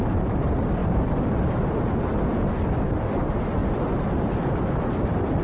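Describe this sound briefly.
Steady rush of wind and engine noise from a Honda VTR250's 250 cc V-twin motorcycle cruising at road speed, picked up by a phone mounted on its handlebars.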